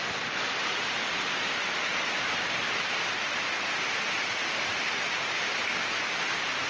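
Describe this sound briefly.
Heavy rain pouring down steadily onto puddled ground, with runoff streaming off a roof edge.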